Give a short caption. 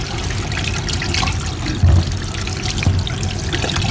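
Kitchen tap running steadily into a stainless-steel sink while raw fish pieces are rinsed by hand under the stream, with a few short knocks scattered through.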